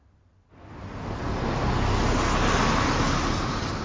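City street traffic noise that fades in from near silence under a second in and swells to a steady rush.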